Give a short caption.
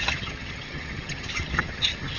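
Rushing, splashing river water in the shallows where two minks are fighting, with a steady low rumble underneath.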